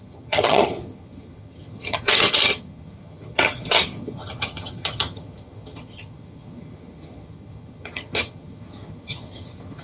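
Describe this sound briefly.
Plastic and metal parts of a laser printer fuser unit clicking and knocking as they are taken apart and handled.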